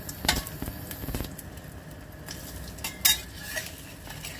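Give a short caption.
Egg-coated bread sizzling in oil in a stainless steel frying pan, with a metal spatula and spoon clinking and scraping against the pan several times as the toast is pressed and moved.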